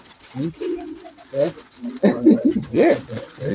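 Men's low voices murmuring and chuckling in short broken fragments, starting about half a second in after a moment of quiet.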